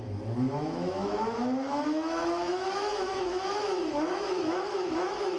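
Kawasaki Ninja ZX-25R's 249 cc inline-four engine with an aftermarket slip-on silencer, free-revving with no load. It climbs in one long rise to high revs, is blipped up and down three times at the top, and starts to fall as the throttle closes near the end.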